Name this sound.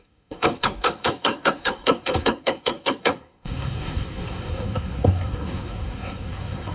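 ratchet wrench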